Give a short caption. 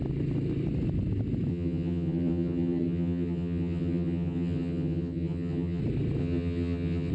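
A 2004 Honda Recon ATV's single-cylinder engine running steadily under throttle while the quad is ridden along a dirt trail.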